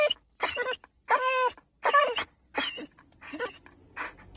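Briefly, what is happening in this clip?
American Staffordshire terrier whining and crying in a string of short, high, wavering cries.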